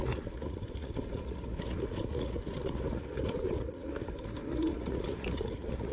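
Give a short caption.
Langfeite L8S electric scooter ridden at full throttle over rough off-road ground: a loud, steady rumble of wind and riding noise, broken by frequent short knocks and rattles from the bumps, with a faint steady high tone.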